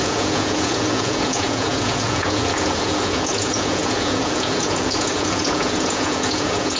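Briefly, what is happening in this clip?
Breadcrumb-coated chicken wings deep-frying in hot oil in a wok: steady sizzling with scattered crackles.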